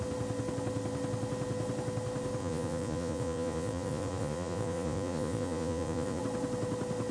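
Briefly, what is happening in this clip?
Steady aircraft cabin noise: a constant low drone with a high, even whine and hiss.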